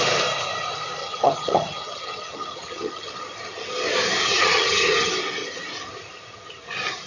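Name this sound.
sizzling puree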